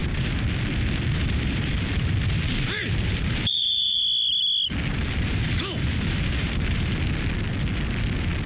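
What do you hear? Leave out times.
Strong wind buffeting the microphone throughout.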